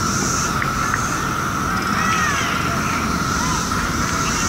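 Outdoor ambience: birds chirping and calling in short scattered notes, over a steady high-pitched drone that swells and fades about once a second and a low rumble.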